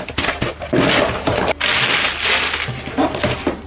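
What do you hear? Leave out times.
Scissors snipping and slitting the packing tape on a cardboard box in a series of short clicks.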